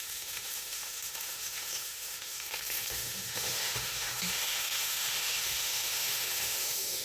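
A pork roast searing in butter and olive oil in a Dutch oven: a steady sizzle that grows louder about three seconds in, as the roast is turned onto a fresh side. A few clicks come from the tongs and spatula knocking against the pot.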